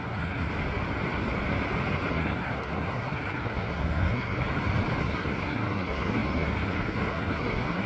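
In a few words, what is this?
wind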